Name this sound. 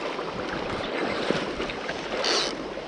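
stream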